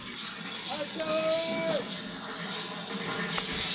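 A person's voice giving one long held shout about a second in, over steady background noise.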